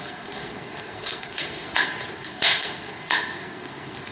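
A quick run of six sharp cracks or pops over about two seconds, starting a little over a second in, the loudest near the middle.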